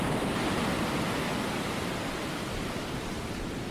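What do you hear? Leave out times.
Ocean surf.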